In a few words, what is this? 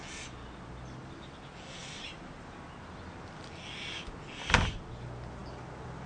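bird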